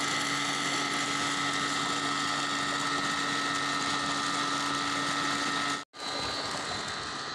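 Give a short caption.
Irrigation pump's motor running steadily as pumped water gushes from the outlet pipe and splashes into an earth channel.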